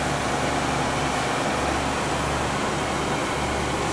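Steady low electrical hum with an even, fan-like whir over it from a powered-up CNC mill's open electrical cabinet; the sound holds unchanged throughout.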